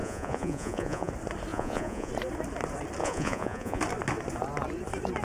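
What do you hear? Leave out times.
Footsteps of a group walking across a hard floor, many irregular clicks, with faint indistinct voices of people talking.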